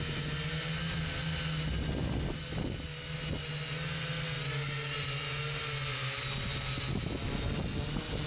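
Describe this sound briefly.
Xtreem Fly Eye quadcopter's electric motors and propellers whining loudly, close to the onboard camera's microphone.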